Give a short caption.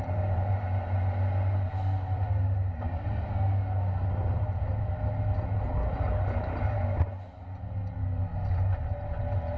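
Ford Escort Mk2 race car's Cosworth engine running hard on track, heard from inside the stripped cabin, its note rising and falling with the throttle.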